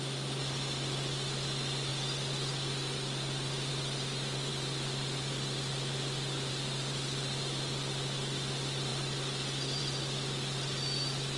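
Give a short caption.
Helicopter in cruise flight heard from inside the cabin: a steady engine and rotor drone with a strong low hum and a faint high whine over an even rush of air.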